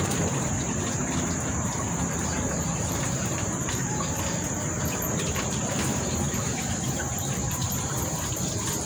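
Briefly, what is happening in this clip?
Water from a garden hose spattering onto the leaves of a tall potted plant, a faint, fairly steady patter.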